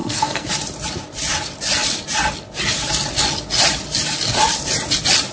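A silicone spatula stirring and scraping whole spices around a dry non-stick pan while they dry-roast: coriander seeds, cumin, peppercorns and dried red chillies. The seeds make a rasping rustle on the pan's surface, with about two strokes a second.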